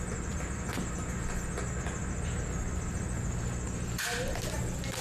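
Steady low room hum, with a faint click about a second in and a short, loud rustling scrape about four seconds in as a cardboard trading-card hobby box is picked up and handled.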